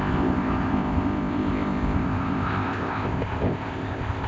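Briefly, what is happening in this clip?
Diesel engine of a loaded four-axle dump truck running as it manoeuvres.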